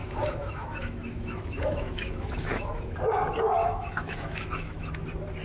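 German Shepherd-type dog barking twice in quick succession about halfway through, with light scattered clicks around it.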